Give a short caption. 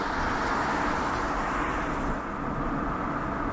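Toyota Yaris driving along a road: steady tyre and road noise with wind, picked up by a microphone outside the car on its rear hatch.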